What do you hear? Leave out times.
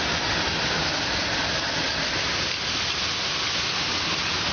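Freight train cars (covered hoppers, tank cars, boxcars) rolling past at steady speed: a continuous, even rumble and rattle of steel wheels on rail, with light clickety-clack.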